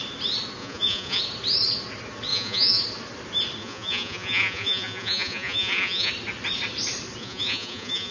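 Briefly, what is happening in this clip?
Small birds chirping continuously.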